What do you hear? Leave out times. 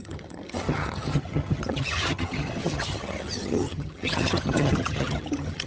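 Water splashing and sloshing beside a jet ski as a hooked fish is reeled up to the surface, with scattered knocks from handling the rod and reel.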